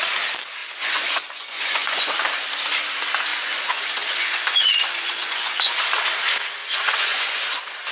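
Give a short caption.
Freight train of loaded fuel tank cars rolling past, sped up to double speed: a fast, high-pitched metallic clatter and clinking of wheels on the rails.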